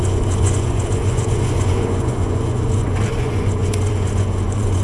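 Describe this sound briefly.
Car's engine and road noise heard from inside the cabin: a steady low hum with tyre noise, broken by a few sharp knocks.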